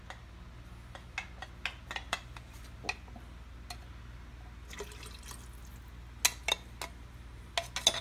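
Cornstarch slurry poured from a glass measuring cup into broth in a stainless steel Instant Pot inner pot, with dripping and scattered sharp ticks. Louder clinks of glass on the pot come near the end, over a steady low hum.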